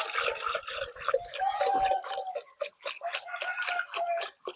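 Liquid microbial solution being poured and splashed by hand onto rice-husk litter in a chicken coop: a steady splashing hiss that breaks up into scattered ticks and drips toward the end.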